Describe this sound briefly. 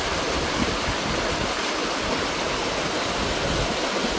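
Steady rush of flowing water in a rocky hill stream.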